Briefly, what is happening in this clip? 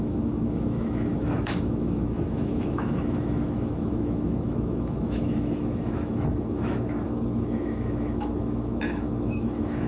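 A kitchen knife clicking and scraping against a metal baking pan while cutting a baked dish.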